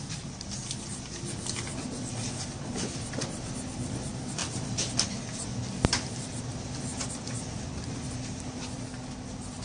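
Pencil sketching on a card: short, light scratchy strokes of graphite on card stock, with a sharp tap about five and a half seconds in, over a low steady hum.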